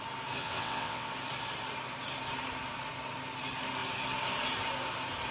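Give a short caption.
Homemade band sawmill ripping lengthwise through a long teak slab as it is fed past the blade: a continuous hiss of the blade cutting the wood, with a steady tone from the machine underneath and a few swells in loudness.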